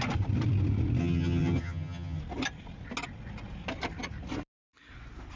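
An engine running, loud for the first couple of seconds and then quieter and steady, with sharp metallic clicks and knocks scattered through it. The sound cuts out completely for a moment near the end.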